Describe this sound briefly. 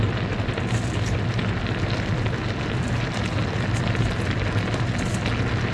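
Spaghetti cooking in broth in a stainless steel frying pan, bubbling and crackling steadily at a simmer over a steady low hum.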